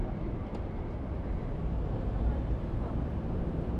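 City street ambience: a steady low rumble of road traffic, with indistinct voices of passers-by.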